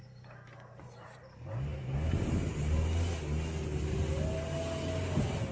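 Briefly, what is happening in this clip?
A motor vehicle drives past close by on the street.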